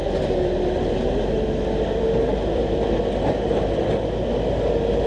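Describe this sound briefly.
Demolition derby car's engine running steadily at low revs, heard loudly from close by on its hood, with an even rumble and a steady drone that does not rise or fall.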